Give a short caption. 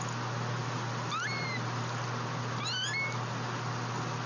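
A newborn kitten mewing over and over.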